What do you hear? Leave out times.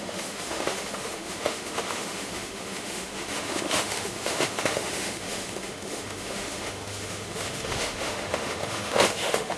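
Clear plastic bag crinkling and rustling as a cap is pulled out of it and unwrapped.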